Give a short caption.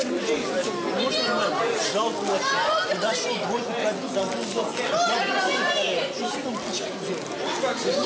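Many people talking at once: the indistinct chatter of spectators around a boxing ring in a gym hall.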